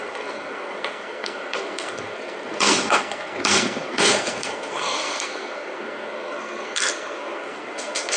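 Sharp plastic clicks and snaps as a 3.5-inch hard drive is pressed down in its plastic external-enclosure tray. There are four loud snaps within about a second and a half around the middle, one more a few seconds later, and faint ticks of handling between them.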